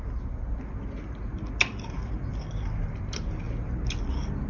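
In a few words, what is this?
biscuit crunching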